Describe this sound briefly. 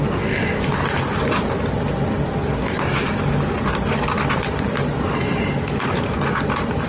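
Light clicks and rustles of paper stickers and a planner being handled, over a steady low room hum.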